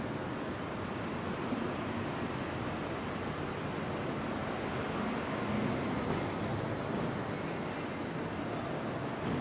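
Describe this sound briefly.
Steady traffic and vehicle noise from a station taxi rank.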